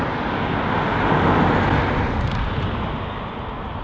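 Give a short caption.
A car passing on the road.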